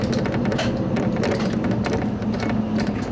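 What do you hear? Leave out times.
Engine of a Nissan Space Runner city bus running as it drives, heard from the front of the cabin, with scattered sharp clicks throughout.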